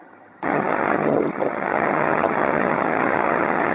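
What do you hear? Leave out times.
The Alcantara River rushing and churning as white water through a narrow rock gorge.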